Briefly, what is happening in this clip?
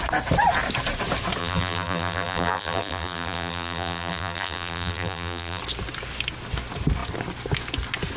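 Three-week-old Standard Schnauzer puppies nursing: irregular wet suckling clicks and smacks.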